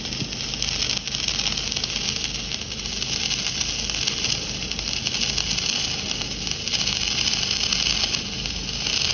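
Flux-cored wire-feed arc welding on a pipe joint in the 6G position: the arc runs with a steady, crackling hiss.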